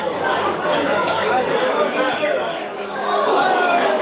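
Several voices calling and shouting over one another on a football pitch during play: players and bench chatter, with no commentary.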